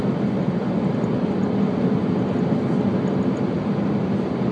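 Steady low road and engine drone heard inside a moving car's cabin.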